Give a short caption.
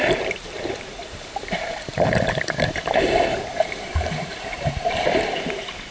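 Seawater sloshing and gurgling in uneven swells around a camera held underwater, with a few short knocks.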